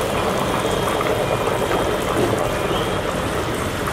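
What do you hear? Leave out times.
Liquid boiling in a cooking pot: a faint, steady bubbling.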